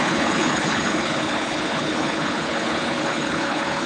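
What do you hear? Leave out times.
Vax Rapid Power Plus upright carpet washer running as it washes carpet, its suction motor giving a steady hum with a constant tone.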